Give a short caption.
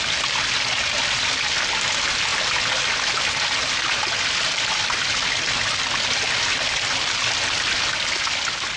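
Stream water rushing and splashing steadily as it pours over a 1/10-scale RC crawler.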